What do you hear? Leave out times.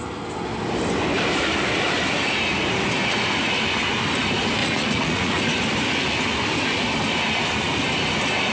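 WAP-4 electric locomotive and a long rake of LHB passenger coaches passing at speed.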